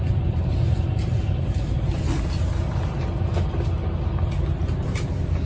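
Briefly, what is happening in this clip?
Inside a city bus, a steady low rumble of the engine and drivetrain.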